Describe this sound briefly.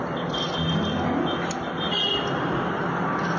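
Steady background rumble and hiss.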